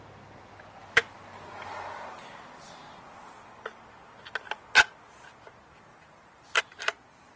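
Metal mower parts being handled and set down as the muffler comes off the engine: a few sharp separate clinks and knocks, the loudest a little past halfway, with a soft rubbing rustle early on.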